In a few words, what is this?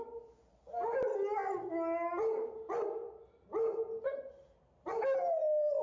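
dog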